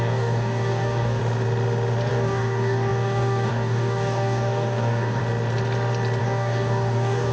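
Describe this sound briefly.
Yanmar VIO35 mini excavator's diesel engine running steadily at working speed while the bucket digs and levels soil. A constant drone, with a few brief changes in tone as the boom and bucket move.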